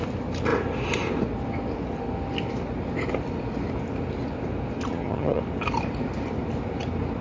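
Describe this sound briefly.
A man chewing a mouthful of hamburger on soft bread close to the microphone: faint, with small wet mouth clicks scattered through.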